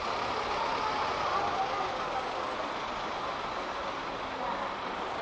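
Street traffic noise, with the engine of a heavy road vehicle such as a bus or truck running close by.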